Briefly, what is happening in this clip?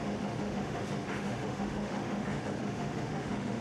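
A steady mechanical hum with hiss, unchanging throughout, with a few faint clicks scattered through it.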